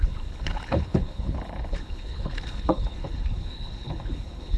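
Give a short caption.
Wind on the microphone and water lapping around a small fishing kayak.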